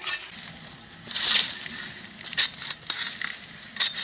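Digging tool jabbing and scraping into dry, sandy soil at a scorpion burrow: a run of irregular crunching scrapes.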